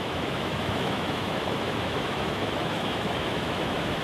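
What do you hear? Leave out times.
Floodwater rushing and flowing.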